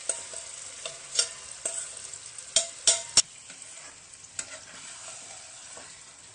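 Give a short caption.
Onion-tomato masala sizzling in hot oil in a non-stick kadai, stirred with a metal spatula that clicks and scrapes against the pan.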